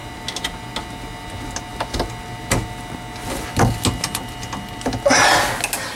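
Small metallic clicks and taps as the nut of a braided stainless-steel dishwasher supply hose is threaded by hand onto a brass compression tee, with a brief rustling swish about four and a half seconds in, over a faint steady hum.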